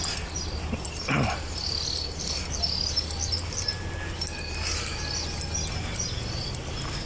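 Outdoor ambience of insects and birds chirping, high-pitched and scattered, over a low steady rumble. A short knock just under one and a half seconds in is the loudest sound.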